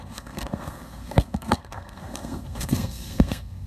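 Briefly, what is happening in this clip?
Kittens scuffling on a wooden floor right by a handheld phone: scattered sharp knocks.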